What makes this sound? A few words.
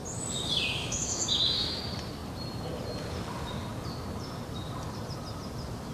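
bird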